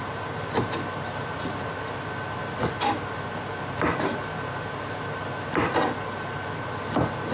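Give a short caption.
Chef's knife cutting flowering greens on a wooden cutting board.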